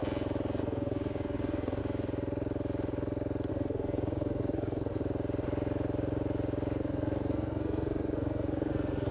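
Two-stroke dirt bike engine idling close by, holding one steady pitch.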